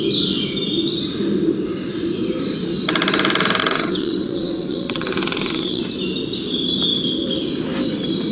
Pamber Forest Nature Reserve, Silchester UK - Greater Spotted Woodpeckers drumming
There is talk of Lesser Spotted Woodpeckers in this location, ( I didn't see one). I spent the second of two mornings in this wonderful wood listening to Greater Spotted Woodpeckers drumming, it is their time I think. Sony M10 inside a parabolic reflector, an unedited recording including me making adjustments and rustling about.
South East England, England, United Kingdom, 22 March 2022, 09:08